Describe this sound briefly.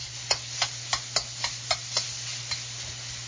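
Spatula stirring diced chicken in a steel wok.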